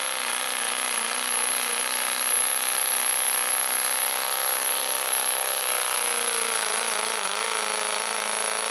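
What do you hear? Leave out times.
Diesel 4x4 pickup truck pulling a weight-transfer sled at full throttle, the engine running hard and steady.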